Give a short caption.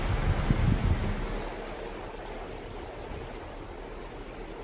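Sea water rushing and churning along the hull of a moving cruise ship, a steady wash.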